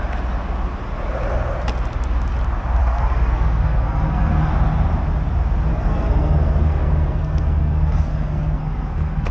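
A motor vehicle engine running, a low steady hum that grows louder from about two and a half seconds in and eases off near the end, over a wash of traffic noise.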